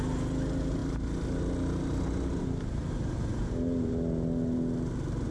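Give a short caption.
Royal Enfield Classic 350's single-cylinder engine running while riding in traffic, under a dense rumble of wind and road noise.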